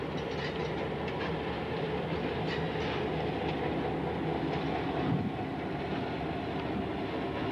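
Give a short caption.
Passenger train rolling past behind an EMD F7 diesel locomotive: steady rumble of the wheels with clicks as they cross the rail joints, and a steady engine drone in among it.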